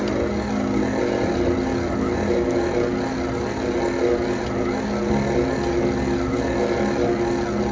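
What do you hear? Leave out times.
Electric stand mixer running steadily, its motor whirring as it kneads a stiff bread dough in a steel bowl.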